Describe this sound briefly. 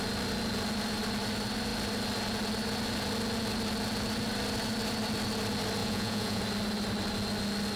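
DJI F450 quadcopter's four E300 brushless motors spinning 9.4-inch propellers in flight, picked up by the camera mounted on the airframe: a loud, steady drone with a thin high whine held on top.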